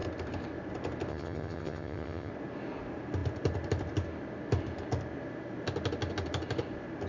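Computer keyboard being typed on in short, irregular runs of keystrokes, faint.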